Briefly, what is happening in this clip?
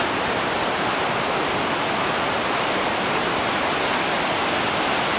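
Whitewater rapids rushing over rock: a steady, loud, unbroken roar of river water.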